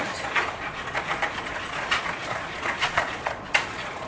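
Wire whisk beating a thin ketchup-and-sorrel sauce in a plastic bowl: a rapid, uneven run of light clicks against the bowl with liquid swishing.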